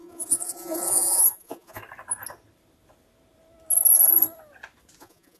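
Two drawn-out squeaks about three seconds apart from a rope and plastic bucket being hoisted into a tree, with a short rustle between them.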